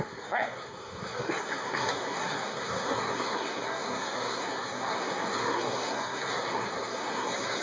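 Water washing against the pier's concrete pilings and seawall, a steady even rush. A couple of short sharp sounds come in the first second.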